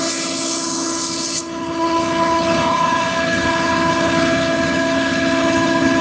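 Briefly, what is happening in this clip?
SCM F410 surface planer running with a loud, steady whine from its spinning cutterhead while boards are pushed across it and planed. The cutting sound shifts abruptly several times as passes begin and end.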